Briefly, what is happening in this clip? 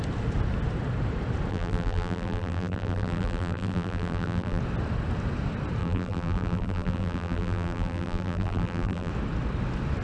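Steady rumbling noise of wind and rough, fast-flowing water, with no distinct events.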